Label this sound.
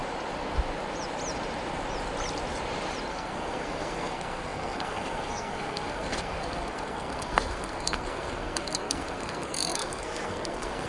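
ambience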